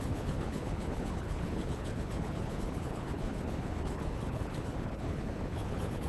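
Coloured pencil scratching on drawing paper in many quick, short shading strokes, over a steady low background rumble.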